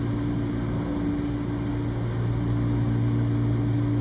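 Room tone: a steady low hum with a faint hiss, and a single sharp click near the end.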